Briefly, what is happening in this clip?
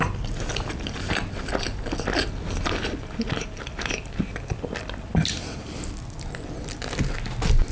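Close-miked chewing and biting of a bread slice topped with chicken biryani, gravy and boondi raita: irregular soft, wet clicks and crunches, with a few sharper crunches scattered through.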